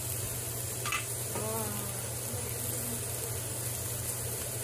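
Beef and green beans sizzling in a hot wok as a wooden spatula stirs them, with one sharp click of the spatula against the wok about a second in. A steady low hum runs underneath.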